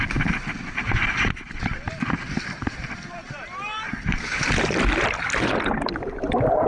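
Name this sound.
water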